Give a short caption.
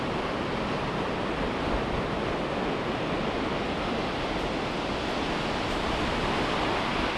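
Surf breaking on a shingle beach: a continuous rushing wash that swells and eases with the waves.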